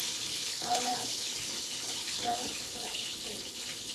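A frying pan sizzling on an electric stove, a steady high hiss, with faint voices briefly over it.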